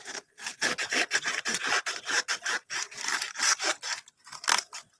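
Kitchen knife sawing back and forth through a raw artichoke, many short strokes in quick succession that ease off about four seconds in, with two more strokes near the end.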